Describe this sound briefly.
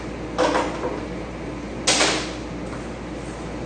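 About five short, sharp knocks and clunks of hands and tools working on the parked car, spread unevenly, over a steady low hum. The engine is not running.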